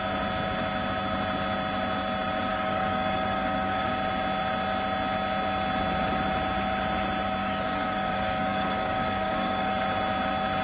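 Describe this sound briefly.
News helicopter noise: a steady drone with several fixed whining tones over a low rumble, unchanging throughout.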